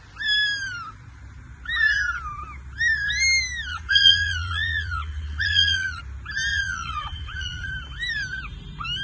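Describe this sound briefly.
Persian kittens mewing again and again.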